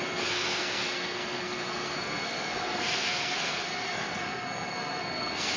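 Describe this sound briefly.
Steady machine-shop background noise from running machinery.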